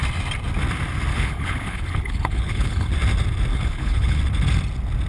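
Steady rush of wind over the microphone mixed with the rumble of a land yacht's wheels rolling fast over a hard dry lake bed, with one brief squeak about halfway through.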